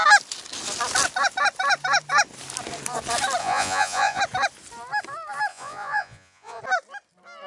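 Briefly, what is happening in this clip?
Hand-blown goose calls imitating Canada geese.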